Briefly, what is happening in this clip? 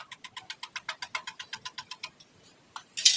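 Egg being beaten with a wire whisk in a steel mug.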